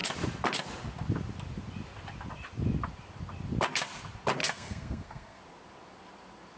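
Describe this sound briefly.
Pneumatic nail gun firing nails into rough-sawn wooden trim boards.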